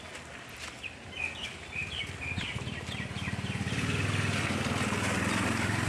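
A bird chirps in a quick run of short calls. Then, from about two and a half seconds in, a motor vehicle's engine grows steadily louder as it approaches.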